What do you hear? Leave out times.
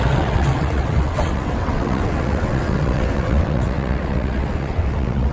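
Road traffic with heavy trucks' diesel engines running as they pass, among lighter cars.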